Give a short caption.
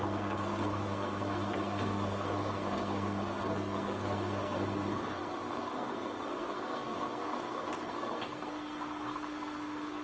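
Aldi front-load washing machine running with water moving through it and a steady mechanical hum.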